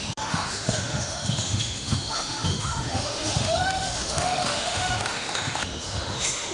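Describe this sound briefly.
Basketballs bouncing on a gym's wooden court in repeated knocks, with players' scattered voices, during basketball play.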